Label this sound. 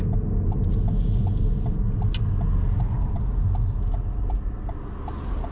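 turn signal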